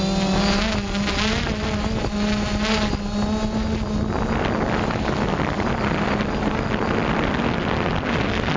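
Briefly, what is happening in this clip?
Quadcopter drone's electric motors and propellers running loudly right beside the on-board camera's microphone.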